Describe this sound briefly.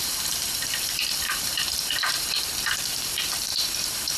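Kimchi kakiage (vegetable and kimchi fritters) deep-frying in a pot of oil: a steady sizzle with frequent sharp crackling pops.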